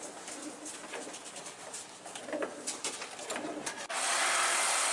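Pigeons cooing repeatedly, with scattered light clicks. About three and a half seconds in, a loud steady hiss starts abruptly and drowns them out.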